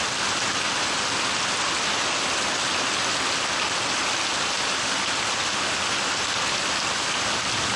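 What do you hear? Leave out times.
Steady rain falling, spattering on puddled ground and leaves.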